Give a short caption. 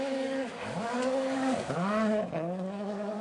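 A rally car's turbocharged engine revving hard without a break.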